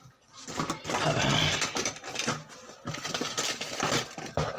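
Handling noise from LED bulb parts and tools being moved about and set down on a cardboard-covered table: scattered clicks and knocks, with a stretch of rustling about a second in.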